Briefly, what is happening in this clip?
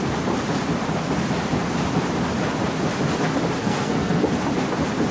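Steady rush of water driving a turning wooden waterwheel.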